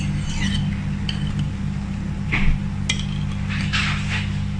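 Wire whisk folding beaten egg whites into yolks in a bowl: faint soft swishes, with a few light clicks of the whisk against the bowl, over a steady low hum.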